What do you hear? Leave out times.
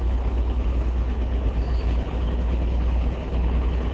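Heavy diesel engine of earthmoving machinery running loud and steady with a deep low rumble.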